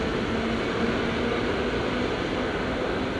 ул. Сакко и Ванцетти, Королёв, Московская обл., Россия - Another two suburban electric trains
Binaural recorded with Zoom H2n and Roland CS-10EM headphones
Центральный федеральный округ, Россия, 23 July 2021